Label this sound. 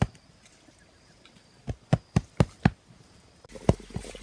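boiling water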